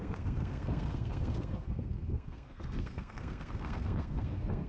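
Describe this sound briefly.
Wind buffeting a camera microphone over the rumble of a mountain bike riding fast down a rough dirt trail, with frequent rattles and knocks from the bike over bumps.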